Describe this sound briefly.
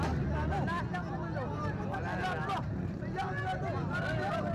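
Several people talking at once close by, over the steady sound of motocross bikes running on the dirt track.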